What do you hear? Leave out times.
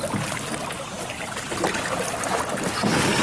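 Canoe paddling on a river: paddle strokes dipping and splashing, water running and trickling around the hull, with a few sharper knocks.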